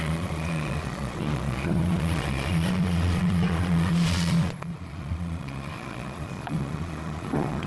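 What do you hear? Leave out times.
Lift car travelling down: a steady low hum and rumble of the ride heard inside the cab.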